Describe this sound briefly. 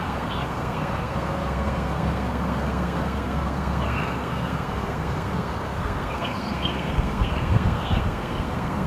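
Small birds chirping in short, repeated calls over a steady outdoor hiss.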